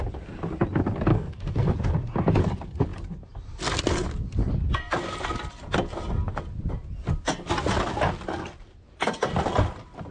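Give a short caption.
Rummaging through rubbish in a wheelie bin by gloved hands: plastic bags and packaging crinkling and crackling, with aluminium drink cans clattering and knocking together as they are picked out.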